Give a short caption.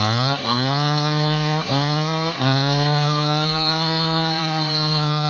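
Maestro MT 6500 two-stroke chainsaw cutting through a teak log at full throttle.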